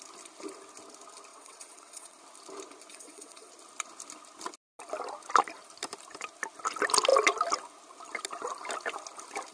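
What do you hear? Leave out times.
Underwater ambience.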